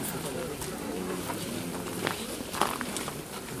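Indistinct talk from people standing close by, with a few short clicks in the second half.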